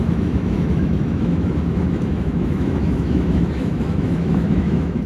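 A new R211S subway train passing close by at speed: a loud, steady rumble of wheels on rail and running gear that cuts off suddenly near the end.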